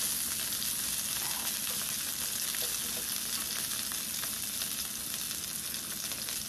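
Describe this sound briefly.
Kimchi dumplings frying in oil in a skillet: a steady sizzle that slowly eases off.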